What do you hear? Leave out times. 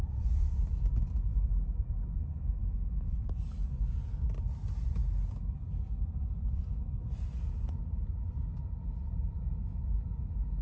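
Steady low rumble inside a slowly moving car's cabin.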